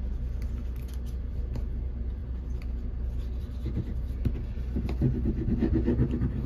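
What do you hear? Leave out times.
The tip of a liquid glue bottle rubbing and scratching across cardstock as glue is spread over the panel.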